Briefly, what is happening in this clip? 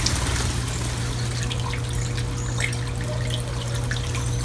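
Small rock fountain in a bird bath, water trickling and splashing steadily.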